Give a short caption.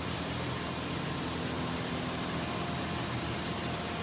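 Touchless car wash at work.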